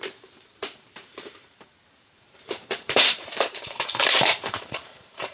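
Plastic VHS clamshell cases being handled and swapped: a few light scattered clicks, then from about three seconds in a denser run of clacking and rustling.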